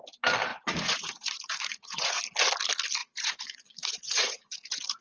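Plastic wrapper crinkling and crackling as it is pulled and peeled off a rolled pie crust, in a string of irregular crackly bursts.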